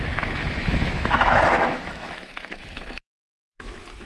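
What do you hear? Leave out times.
Wind and rolling rumble on a mountain biker's action-camera microphone, with a few light clicks.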